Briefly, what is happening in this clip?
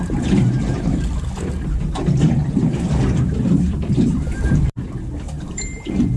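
Low, gusting rumble of wind and water on an open boat at sea.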